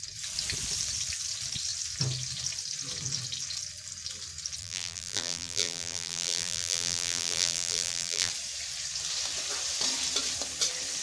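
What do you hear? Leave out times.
Sliced shallots, garlic and red chilies sizzling in hot oil in a steel wok, with a metal spatula scraping and clicking against the wok as they are stirred.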